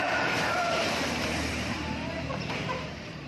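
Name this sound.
rooster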